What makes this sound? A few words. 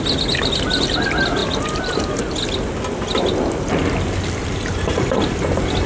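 water splashing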